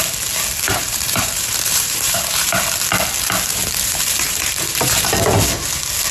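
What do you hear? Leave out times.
Egg fried rice sizzling in a pan while a wooden spatula stirs and scrapes it, with frequent sharp knocks of the spatula against the pan.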